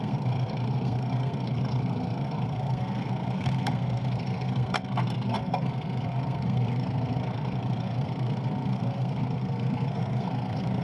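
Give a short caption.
Steady wind and road rumble on a bicycle-mounted camera riding at speed.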